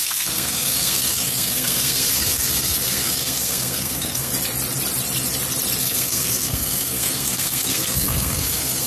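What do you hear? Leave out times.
Batter-coated chicken tenders deep-frying in peanut oil in a cast iron pot: a steady bubbling sizzle.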